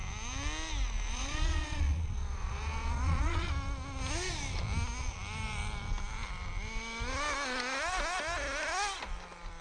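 Small nitro-fuelled RC car engine revving up and down again and again as the throttle is worked, its pitch rising and falling in quick swoops, with a low rumble underneath in the first half. Near the end it drops to a steady idle.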